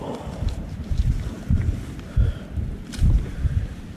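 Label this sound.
handling noise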